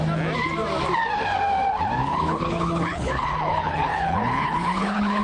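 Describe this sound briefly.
A drifting car.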